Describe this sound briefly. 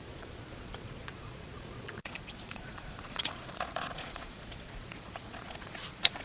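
Hands working through a shallow muddy puddle, with small wet splashes and a few sharp clicks as snails are picked up and dropped into a plastic bucket.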